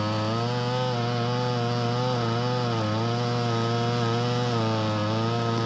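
Homelite Super XL Auto two-stroke chainsaw at full throttle cutting through a large log. The engine pitch sags and recovers several times as the chain loads up in the wood.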